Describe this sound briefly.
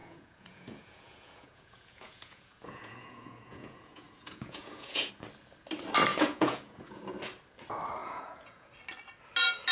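Hand tools clinking and clattering against each other and a metal toolbox as they are rummaged through.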